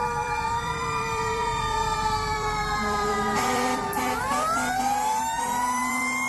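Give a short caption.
Several fire engine sirens wailing at once, their rising-and-falling tones overlapping throughout.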